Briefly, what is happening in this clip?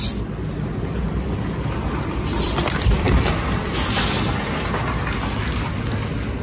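Paper brochure pages being handled and turned: several short rustles and slides of paper.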